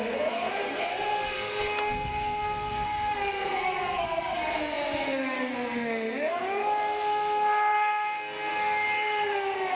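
Civil-defence air-raid sirens wailing: the pitch rises over about a second, holds, then sinks slowly, a cycle that comes round twice, with a second siren sounding out of step with the first.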